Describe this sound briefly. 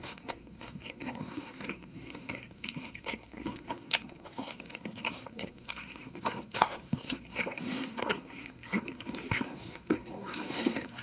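Close-miked chewing of a big piece of seared beef steak: a steady run of wet mouth noises and sharp clicks from lips and teeth, with bites into the meat.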